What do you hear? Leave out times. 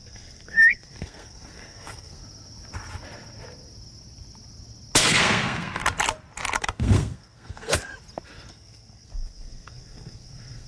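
Two short shouted barks to stop a charging coyote.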